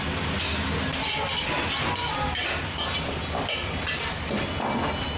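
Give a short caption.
Food sizzling in a wok over a gas burner, stirred and scraped with a metal ladle, over a steady rushing noise.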